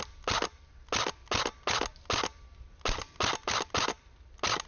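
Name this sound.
airsoft gun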